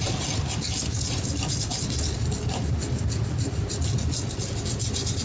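Fingers scrubbing aloe vera gel into the scalp through the hair: a faint, rapid run of scratchy rubbing strokes.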